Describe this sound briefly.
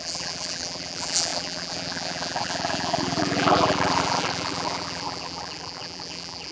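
Steady high-pitched insect drone in the background.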